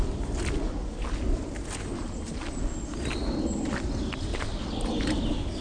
walk through forest after thunderstorm
Steps, birds, wind... Recorded june 2, 2008 - project: "hasenbrot - a private sound diary"